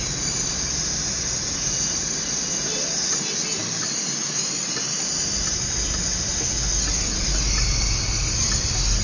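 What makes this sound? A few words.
brazing torch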